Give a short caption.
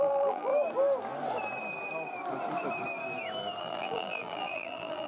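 Spectators at a football match shouting and cheering over a goal, many voices overlapping.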